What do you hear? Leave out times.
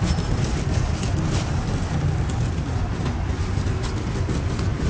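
Steady road-traffic rumble from passing cars, with light crinkling of a thin plastic bag as it is twisted and tied shut.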